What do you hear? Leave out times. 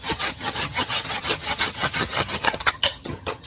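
Hand saw cutting through a thick, large-bore bamboo stalk.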